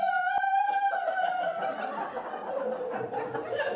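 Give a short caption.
Two women wailing in long, drawn-out comic sobs.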